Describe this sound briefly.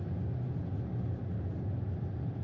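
Ferry's engine running steadily underway: a deep, even rumble, with a fainter rush of water along the hull.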